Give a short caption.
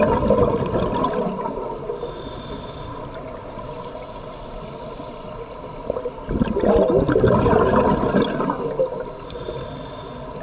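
Scuba diver breathing through a regulator underwater.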